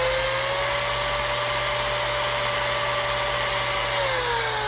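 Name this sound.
electric motor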